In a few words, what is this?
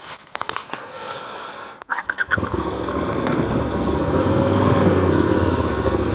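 motorcycle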